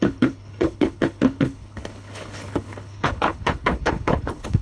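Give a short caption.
Fingernails tapping in quick runs on boxed-doll packaging, cardboard and clear plastic window, with a hollow ring.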